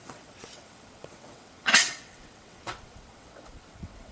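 Fury 20mm big-bore air rifle firing a single shot: one short, sharp report about two seconds in, with a few faint clicks of handling around it.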